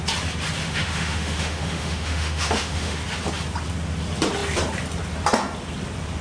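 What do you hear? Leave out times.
Commercial Chinese wok range in use.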